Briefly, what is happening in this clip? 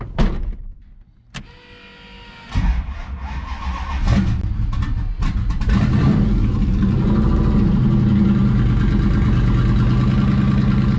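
Turbocharged Hemi V8, swapped into a pickup, started for the first time, heard from inside the cab. After a few clicks and a brief whine.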